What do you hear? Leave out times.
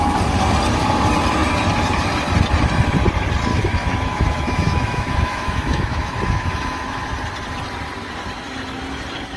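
Tractor diesel engine working under load as it pulls a reversible plough through the soil, with a steady engine note that fades as the tractor moves away. Wind rumbles on the microphone throughout.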